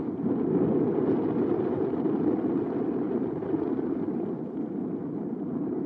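Wind buffeting the camera's microphone: a steady rushing rumble that swells and eases a little.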